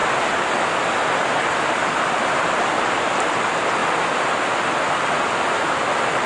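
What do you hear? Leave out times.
Rushing river water: a loud, steady rush that does not change.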